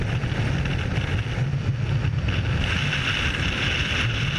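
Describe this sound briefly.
Freefall wind rushing over a skydiver's worn camera microphone: a steady, unbroken rush of wind noise.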